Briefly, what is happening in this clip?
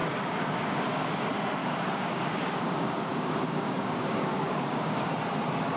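Steady, loud cabin noise of a Robinson R66 turbine helicopter in cruise flight, engine and rotors heard from inside the cabin.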